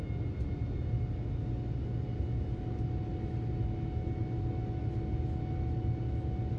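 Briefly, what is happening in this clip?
Boeing 787-9 cabin noise heard from a window seat during the climb after takeoff.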